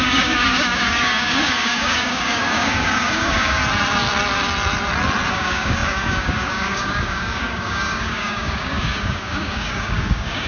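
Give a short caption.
A pack of radio-controlled racing boats running flat out on the course: several small engines whining at once, their pitches wavering up and down as the boats race.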